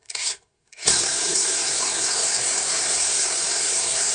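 Metabo SSD 18 LT 200 BL cordless impact driver on its 150 Nm setting, hammering steadily as it drives a 10 × 120 mm hex-head lag screw into wood. The screw goes in slowly. Two short trigger blips come first; the steady run starts about a second in.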